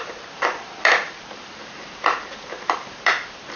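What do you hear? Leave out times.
Small screwdriver working the battery-cover screw on the plastic back of a DT-9205A multimeter: a series of light, irregular clicks as the blade seats and turns in the screw head, about eight in all.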